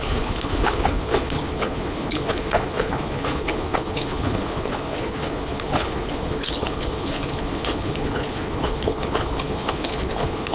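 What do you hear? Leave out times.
Close-up mouth sounds of a person chewing and crunching fresh raw vegetables dipped in frog chilli dip (pon kob). Scattered sharp clicks and crunches come throughout.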